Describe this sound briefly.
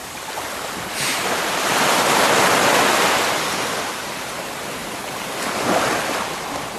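Ocean surf.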